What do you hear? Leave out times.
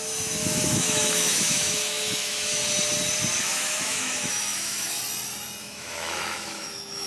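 Blade 450 3D electric RC helicopter flying overhead.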